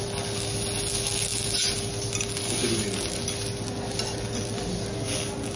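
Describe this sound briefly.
Food sizzling quietly on a teppanyaki griddle over a steady low hum.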